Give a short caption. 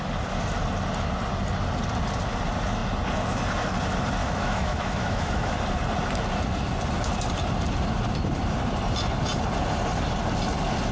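Short freight train of a caboose, tank car and covered hopper rolling slowly past, shoved by a diesel locomotive: steel wheels rumbling on the rails with occasional clicks over the rail joints and the locomotive's engine running.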